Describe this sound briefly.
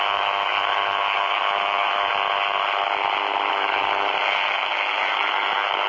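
Portable multiband radio receiver putting out loud, steady interference: a dense buzzing hiss with several steady tones running through it. The uploader takes it for radio jamming from a 5G base station.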